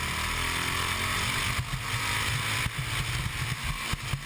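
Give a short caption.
Modified 196cc GX200-type single-cylinder four-stroke kart engine at racing speed. It revs up and drops back again and again, its pitch rising and falling lap after lap through the corners and straights.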